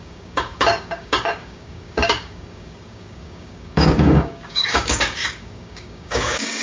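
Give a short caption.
Clinks and knocks of a cup and utensils against the stainless steel bowl of a stand mixer as sugar goes in.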